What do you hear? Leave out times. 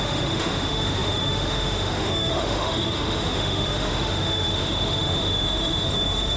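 Beijing Metro SFM04 subway train heard from inside the car, a steady running rumble with a loud high-pitched squeal over it from the running gear.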